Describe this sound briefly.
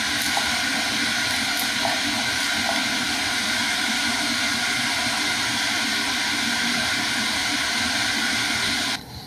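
Freshly double-fried Korean fried chicken crackling on a wire rack, a dense hiss of tiny pops.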